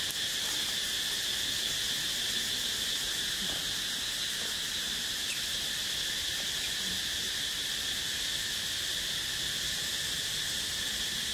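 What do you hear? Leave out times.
Steady, high-pitched insect chorus droning without a break, with a few faint ticks scattered through it.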